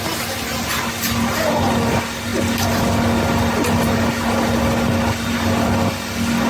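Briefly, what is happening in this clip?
Foundry sound while molten iron is poured from a hand ladle into cylinder-liner moulds: a steady machine hum under a hissing noise, with a few scattered clicks and knocks.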